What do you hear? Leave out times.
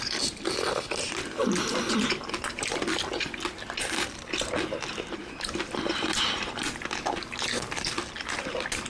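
Several people chewing and biting into crispy deep-fried pork belly (bagnet) with its crackling skin, an irregular run of wet chewing and sharp crunches.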